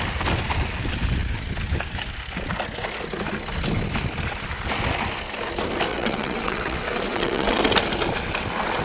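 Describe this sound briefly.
Mountain bike rolling over rocky dirt singletrack: steady tyre noise with scattered clicks and rattles from the bumps, and wind rumbling on the camera microphone.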